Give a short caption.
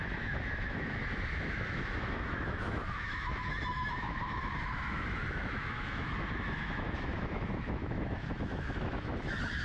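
Electric go-kart driven hard, heard from onboard: a steady rumble of the kart rolling.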